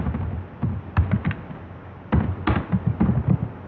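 Computer keyboard being typed on: irregular single keystrokes, some in quick little runs, with short pauses between them.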